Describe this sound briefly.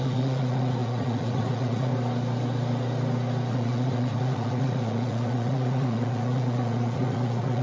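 Grizzly G9972Z benchtop lathe running steadily with a strong, even hum while its tool takes a facing cut across a 6061 aluminum disc.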